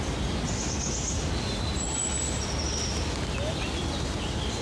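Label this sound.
birds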